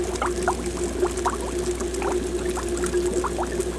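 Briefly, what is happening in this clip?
Aquarium air bubbles rising and breaking at the water surface: a continuous stream of small pops and gurgles over a steady low hum.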